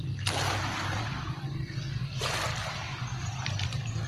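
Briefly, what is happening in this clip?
Small sea waves washing in and draining back on a pebble shore, in several swells.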